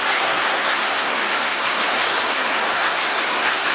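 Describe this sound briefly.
Steady rain falling on shallow water, an even hiss of drops striking the surface.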